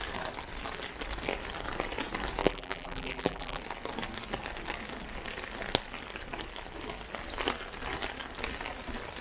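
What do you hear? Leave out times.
Steady rain: a constant patter of raindrops with many small, irregular drop ticks close to the microphone.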